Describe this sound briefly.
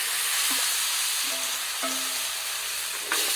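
Mud clams frying in oil in a wok, a loud steady sizzle with a few knocks of a utensil against the pan.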